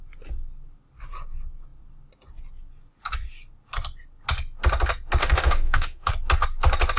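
Typing on a computer keyboard, entering numbers: a few faint scattered clicks at first, then a quick run of keystrokes from about three seconds in.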